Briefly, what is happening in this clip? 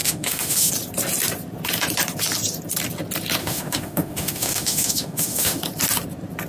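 Sheets of A4 paper being torn into small pieces and crumpled into balls by hand: a continuous run of irregular paper rips, rustles and crinkles, sped up to double speed.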